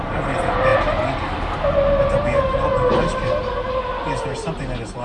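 Vehicle tires screeching in a long skid, one steady screech with a higher second tone, as a pickup towing a trailer loses control and rolls over on the freeway; the screech fades out about a second before the end.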